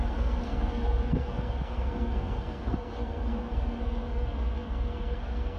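ChME3T diesel shunting locomotive running light and moving away, its six-cylinder diesel engine droning with a steady low rumble and a held hum. A sharp clack from the wheels crossing a rail joint comes about a second in, with a fainter one about a second and a half later.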